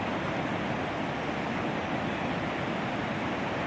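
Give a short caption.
A river in flood rushing over the ground, a steady, even noise of fast-moving water with no breaks.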